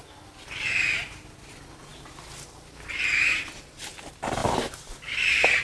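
An animal calling three times, short harsh calls about two and a half seconds apart. A brief clatter comes just before the third call.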